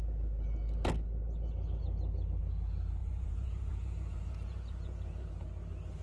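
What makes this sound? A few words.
car engine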